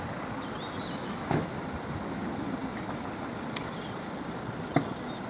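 Steady outdoor background noise with a few faint sharp clicks scattered through it.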